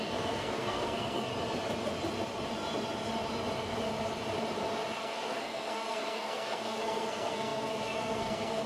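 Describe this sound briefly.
Empty GDT iron-ore gondola wagons rolling past steadily, steel wheels clattering on the rails, with a steady high ringing whine from the wheels over the rolling noise.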